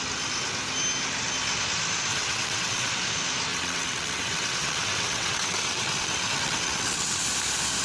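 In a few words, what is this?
fire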